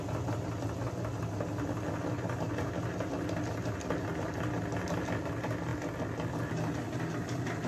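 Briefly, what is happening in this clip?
Meat grinder running steadily while grinding dry cookies into crumbs: a constant motor-like hum with an even grinding rattle that never changes.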